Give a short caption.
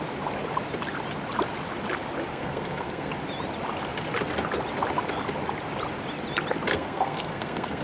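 Kayak paddling on calm water: the paddle blades dip in with irregular small splashes and drips over a steady wash of water along the hull.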